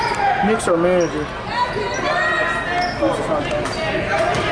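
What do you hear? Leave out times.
Basketball bouncing on a hardwood gym floor, heard over the steady chatter of spectators in the gym.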